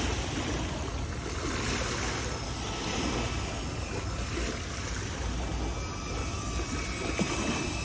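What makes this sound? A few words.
ocean waves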